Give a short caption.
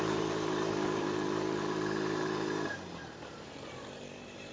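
ATV (quad bike) engine.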